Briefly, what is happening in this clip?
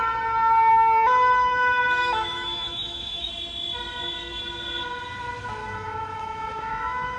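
French fire-rescue ambulance's two-tone siren, alternating between two notes, passing with traffic noise beneath.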